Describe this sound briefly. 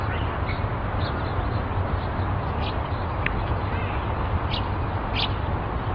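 White-fronted bee-eater calling: short, thin calls scattered through.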